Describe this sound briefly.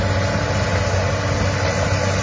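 Komatsu hydraulic excavator's diesel engine running steadily, broken by a few short sharp knocks.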